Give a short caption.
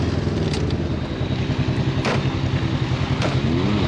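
Side-by-side UTV engine, a Polaris RZR 1000, heard from the cockpit as it drives through mud, revving up and down over and over.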